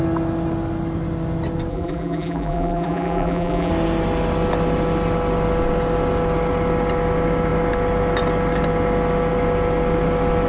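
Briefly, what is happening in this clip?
Engine of a well pump-hoist service truck running steadily.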